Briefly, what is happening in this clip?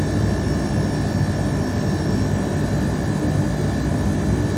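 Water-circulation pump of a plunge tub running steadily, a low rumble with a faint high whine over it, the water stirring at the surface.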